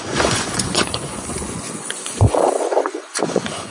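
Spinning rod and reel handled after a cast. A sharp click about three seconds in, typical of the reel's bail arm being snapped shut, comes shortly after a low thump, over faint outdoor noise.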